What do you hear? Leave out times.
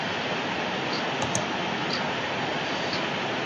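A handful of faint computer mouse clicks, some in quick pairs, over a steady background hiss.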